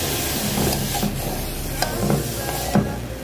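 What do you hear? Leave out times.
Grated carrot and onion sizzling in olive oil in a metal pot as they are sautéed, with a wooden spoon stirring and scraping through them and now and then knocking against the pot.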